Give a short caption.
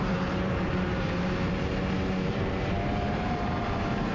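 Snowmobile engine running under way, its pitch dipping and climbing again several times as the throttle eases off and comes back on, over a steady rushing noise.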